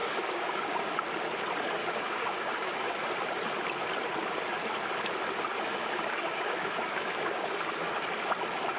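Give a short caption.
Shallow stream water running fast over rock, a steady unbroken rushing flow with a few brief louder spots.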